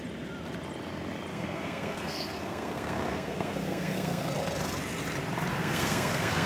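A motor vehicle engine running with a steady low hum, growing louder over the last couple of seconds.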